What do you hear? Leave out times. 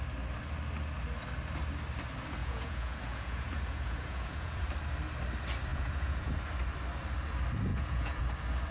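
Passenger coaches of a steam excursion train rolling past.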